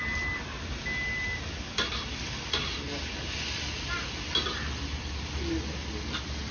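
Chopped leafy greens sizzling as they are stir-fried in a stainless-steel wok, with a metal spatula scraping and clacking sharply against the pan a few times.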